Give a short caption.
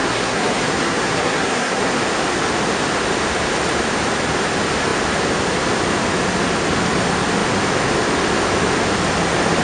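Steady rushing of a river flowing over rocks, an even, unbroken wash of water noise.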